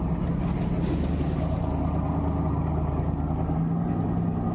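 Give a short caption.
Engine of heavy earthmoving machinery running steadily.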